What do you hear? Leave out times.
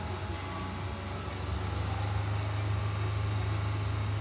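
Toyota Aurion's 3.5-litre V6 revved in Park.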